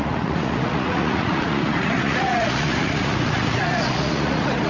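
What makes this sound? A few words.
traffic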